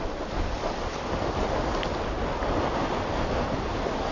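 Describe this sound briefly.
Wind rumbling on the microphone over choppy seawater and breaking wake, with a Hydra-Sports center console's single outboard motor running at speed under it.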